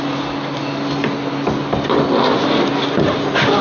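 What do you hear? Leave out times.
Climber moving on an indoor bouldering wall: scattered short knocks and taps of hands and climbing shoes on the holds, over a steady low hum.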